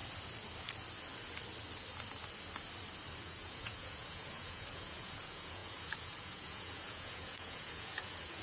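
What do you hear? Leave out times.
Steady chorus of singing insects: continuous high-pitched shrilling at two pitches.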